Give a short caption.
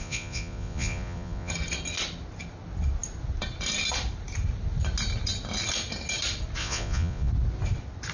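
Steel cylinder head bolts being dropped and set by hand into the bolt holes of an aluminium cylinder head: irregular metallic clinks and taps, many of them, with a short ring after each.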